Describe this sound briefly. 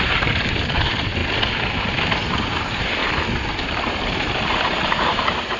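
Wind buffeting the camera microphone over the rumble and rattle of a mountain bike rolling down a dirt trail.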